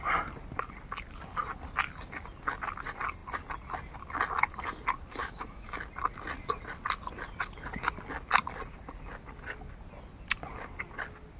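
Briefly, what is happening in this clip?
A person eating close to the microphone, chewing and biting with many short mouth clicks and smacks.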